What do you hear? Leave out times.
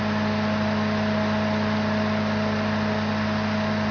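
Corsair ML140-series 140 mm magnetic-levitation fan running at about 90 % PWM duty: a faint, steady hum made of a few steady tones, the highest rising very slightly as the speed is nudged up.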